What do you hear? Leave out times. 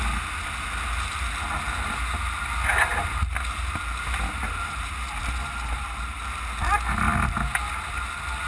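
Airflow buffeting the microphone of a camera mounted on a hang glider in flight: a loud, steady low wind rumble.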